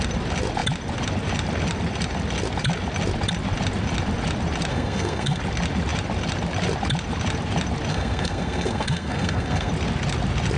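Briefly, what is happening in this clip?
Small vintage single-cylinder stationary engine running slowly, driving a piston water pump.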